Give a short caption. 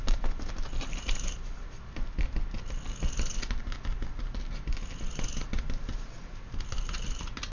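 Domestic cat purring close to the microphone.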